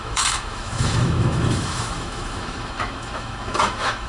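A sharp click about half a second in, then a low rustle for about a second and two lighter knocks near the end: hand handling and movement at a workbench, a model being lifted off a shelf.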